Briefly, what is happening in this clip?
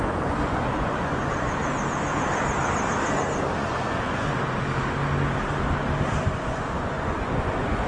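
Jet engines of a Spirit Airlines Airbus A320neo-family airliner running at taxi power.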